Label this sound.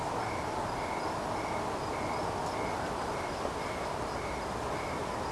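cricket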